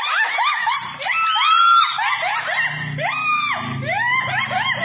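High-pitched laughing: a quick run of rising-and-falling cries, with a low hum joining about halfway through.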